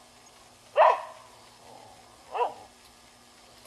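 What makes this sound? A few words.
dog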